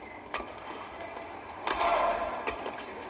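Badminton racket strings hitting a feather shuttlecock during a rally: several sharp hits, roughly a second apart, over the hum of the arena hall.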